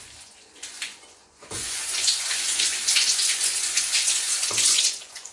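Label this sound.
water tap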